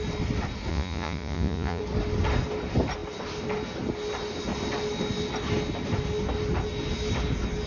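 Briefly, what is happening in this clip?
Railroad cars rolling slowly behind a steam locomotive. The wheels clatter and click over the rail joints under a heavy rumble, and a steady squeal from wheel flanges grinding on the curve drops out briefly a couple of times.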